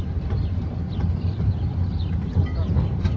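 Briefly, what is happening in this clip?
Small-gauge train rolling along its track, heard from the locomotive's tender: a steady low rumble with irregular sharp clicks and clanks from the running gear.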